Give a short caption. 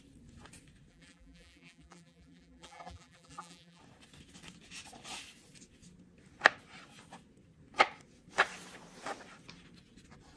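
Kitchen knife slicing and scoring ripe mango on a plastic cutting board.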